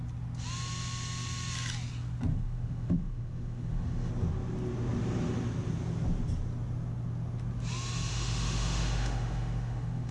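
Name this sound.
electric screwdriver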